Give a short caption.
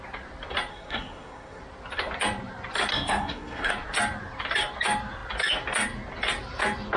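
Hydraulic engine hoist being pumped by its handle to lift a heavy load.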